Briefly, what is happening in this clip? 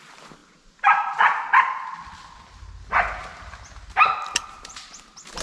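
Dog barking several times in short, sharp barks.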